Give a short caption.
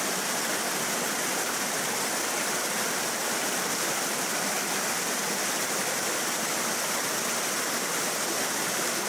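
Steady rushing of a nearby stream or small cascade, an even water noise that stays constant throughout.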